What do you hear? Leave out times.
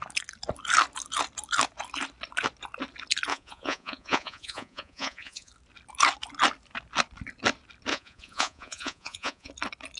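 Close-miked chewing of raw kuruma prawn, wet crunching and smacking in quick, irregular bites.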